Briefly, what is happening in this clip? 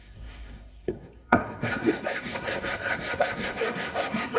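A wood chisel scraping and rasping out the waste wood from a half-lap notch whose kerf slices were cut with a circular saw. A few faint knocks come first.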